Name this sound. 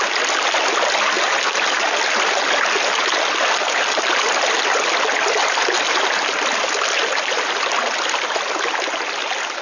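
stream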